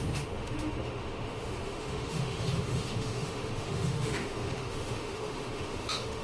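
Water heating and simmering in a steel pan around a block of instant Maggi noodles, a steady hiss, with a few sharp taps of a spatula against the pan, the loudest right at the start.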